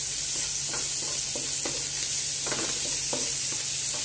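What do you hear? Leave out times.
Chicken pieces sizzling as they fry in oil in a non-stick wok.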